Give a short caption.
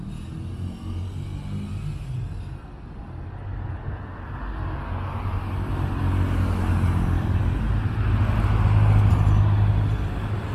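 City street traffic.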